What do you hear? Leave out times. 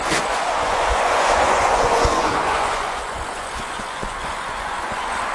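Wind and road noise on the camera of a road bike being ridden along a city street, with traffic around it.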